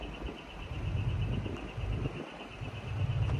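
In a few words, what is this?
truck engine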